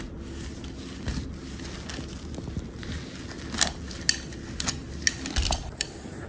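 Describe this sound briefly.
Handling noise from a glass vase being wiped with a microfiber cloth by gloved hands: rubbing with many scattered sharp clicks and taps, over a low steady hum.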